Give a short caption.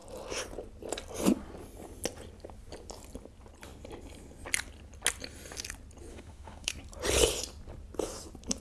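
Close-miked chewing and biting of naan dipped in butter chicken gravy, eaten by hand, with many wet clicking mouth sounds.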